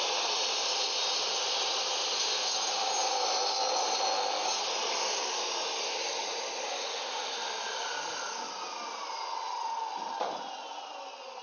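Maktec 2000 W saw motor driving a 7-inch, 100-tooth aluminium-cutting blade, running loud and steady as it cuts through beef bone and meat. Around nine seconds in it spins down with a falling whine and the noise fades.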